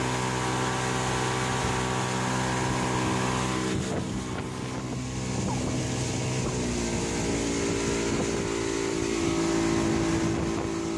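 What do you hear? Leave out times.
Outboard motor running at full throttle, driving a work skiff fast over open water, with the rush of water and wind noise on the microphone.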